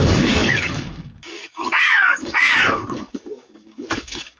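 Cat hissing: a long hiss, then two shorter sharp hisses about two seconds in, typical of a standoff between cats.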